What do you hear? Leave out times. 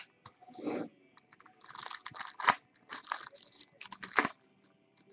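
Foil card-pack wrappers crinkling and rustling in hands as packs are opened and the cards handled. The sound comes in irregular bursts with short quiet gaps between.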